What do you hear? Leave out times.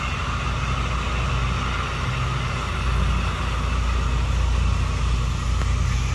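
Lawn mower engine running steadily, a low even drone with no change in pitch.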